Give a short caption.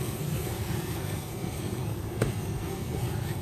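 Onions and tomatoes sizzling as they fry in a stainless steel pot, with a metal spoon stirring and scraping against the pot and giving occasional sharp clicks.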